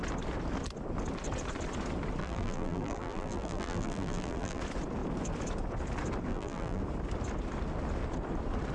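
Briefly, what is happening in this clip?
Wind noise on the microphone of a mountain bike descending fast, over the rattle and crunch of its tyres on rock and loose dirt, with frequent sharp clicks and knocks as the bike chatters over stones.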